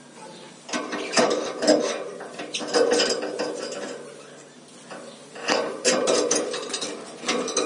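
Lory clambering on a metal wire cage, its claws and beak clinking and rattling the wires in several bursts of clicks.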